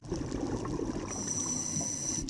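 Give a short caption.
Scuba regulator breathing heard underwater: a short high hiss with each inhalation and a bubbling rumble from each exhalation.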